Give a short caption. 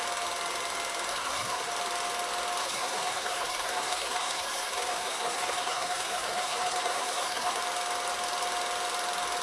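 Film projector running: a steady mechanical rattle with a constant whine, unchanged throughout.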